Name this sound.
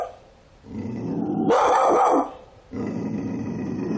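dog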